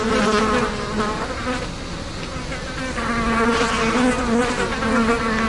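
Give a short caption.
A fly's wings buzzing close up: a steady, high buzz that wavers slightly in pitch.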